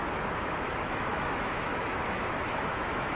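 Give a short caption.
Ritewing Mini Drak flying wing in flight, heard from its onboard camera: the electric motor and propeller give a steady whine of a few held tones, under heavy wind rush that covers most of the sound.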